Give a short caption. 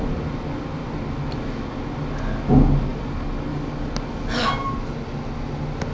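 About 50-year-old Otis elevator running between floors: a steady low motor hum in the cab, with a few brief high squeaks along the way.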